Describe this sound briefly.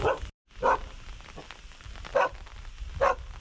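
A dog barking over and over in runs of short barks, against a steady hiss of rain.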